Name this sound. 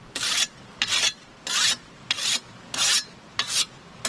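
scraping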